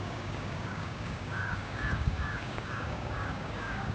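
A bird calling faintly, a run of short, evenly spaced calls at about three a second, starting about a second in.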